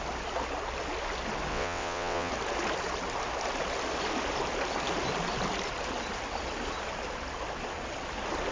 Court-St.-Étienne, Belgique - Flood
The city was flooded during the night, because of a very big storm in the city of Genappe. On the morning, waves are irregular and powerful in the river.
Court-St.-Étienne, Belgium, 8 June 2016, 07:05